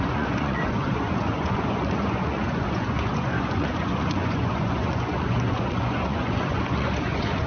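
Steady rain with flowing water, a constant low rushing noise with scattered faint ticks of drops.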